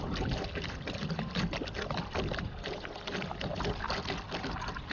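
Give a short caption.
Water splashing and churning around a pedal-powered waterbike moving on the water: a steady rushing noise dotted with many small splashes.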